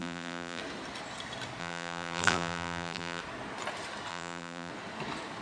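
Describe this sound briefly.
Dry wooden kindling sticks clicking and knocking against each other and against a small stone rocket stove as they are laid into its fire opening, with light metal clinks from the stove's top grate.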